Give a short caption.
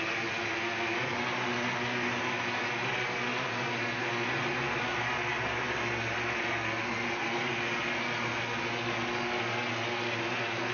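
Mortar spraying machine running steadily, a motor hum under the hiss of compressed air blasting mortar from the spray gun onto a wall.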